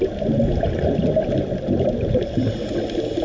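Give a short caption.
Scuba exhaust bubbles gurgling and churning without a break, muffled through an underwater camera housing.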